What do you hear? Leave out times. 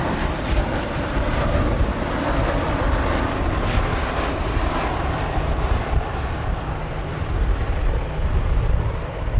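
Jet airliner passing.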